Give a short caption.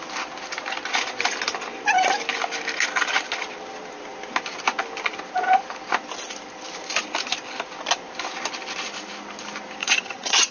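Laptop packaging being handled: rustling of a thin protective sleeve and sheet, with irregular light taps, clicks and scrapes on the cardboard box.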